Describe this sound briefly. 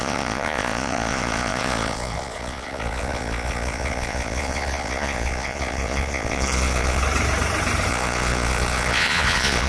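New Holland 3630 tractor's diesel engine running steadily while it drives the hydraulics raising a mounted pole-lifting boom.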